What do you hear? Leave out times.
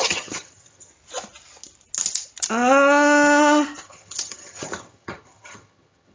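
Paper and plastic packaging of a diamond painting kit rustling and crinkling as it is handled.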